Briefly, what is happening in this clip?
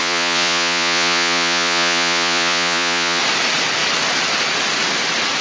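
Heavy rain falling steadily: a dense, even hiss of a downpour.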